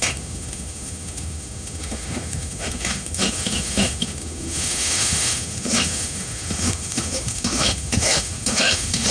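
A metal spatula scraping and stirring pumpkin strips and semolina around a hot metal kadai as they fry, with a steady sizzle. The sizzle swells about halfway through, and quick scraping strokes come thick near the end.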